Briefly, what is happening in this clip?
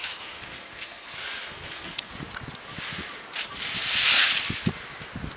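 Coffee beans being spread and raked across raised mesh drying beds by hand and with a wooden scraper: a dry rustling hiss that comes in repeated swells.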